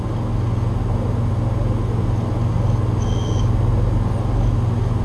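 Steady low hum over a faint background hiss, with a brief faint high tone about three seconds in.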